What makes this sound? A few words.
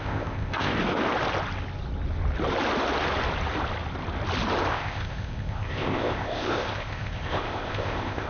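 lake waves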